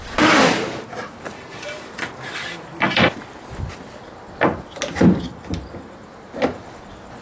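Wood and a one-handed bar clamp handled on a workbench: a brief scrape of wood sliding on the bench near the start, then a few separate sharp clicks and knocks as the clamp is set against the bench edge and squeezed tight on a wooden strip.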